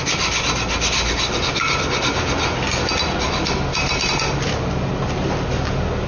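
Hand file scraping rust off a steel brake caliper bracket in rapid, even strokes with a few sharper metal clicks, stopping about four and a half seconds in.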